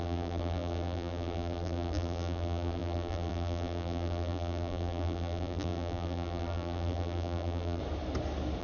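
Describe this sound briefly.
Steady low hum of a car engine idling, with a few faint clicks.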